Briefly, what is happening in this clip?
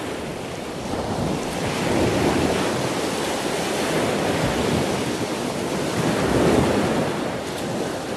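Ocean surf.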